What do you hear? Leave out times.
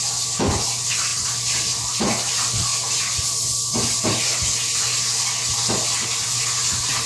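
Steady background hiss with a low hum, broken by about a dozen soft, irregular clicks.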